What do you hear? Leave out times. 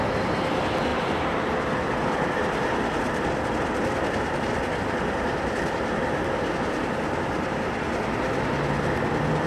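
Diesel locomotive running, a steady mechanical noise with a constant hum.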